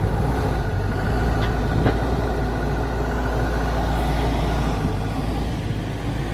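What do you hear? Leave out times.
Terex TC35 mini excavator's diesel engine running under hydraulic load as the boom and bucket are worked.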